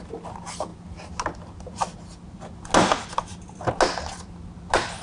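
Plastic trim clips snapping loose as a long plastic trim strip is pulled off the front of a Ford F-150: sharp snaps about a second apart, then a quick run of snaps near the end.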